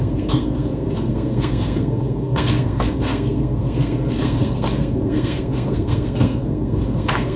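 Soft rustling and crinkling of thin pastry dough sheets being handled and laid into a metal baking tray, in many short irregular strokes over a steady low hum.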